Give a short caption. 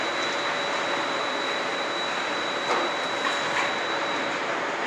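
Truck assembly-line machinery noise: a steady hiss and hum of conveyors and equipment with a faint constant tone.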